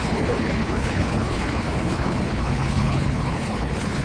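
A vehicle engine idling with a steady low hum, over the even noise of road traffic.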